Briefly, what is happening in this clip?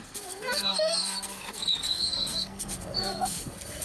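Gray wolves squabbling at a carcass: rough bouts of snarling and growling, broken by repeated high, wavering whines and squeals.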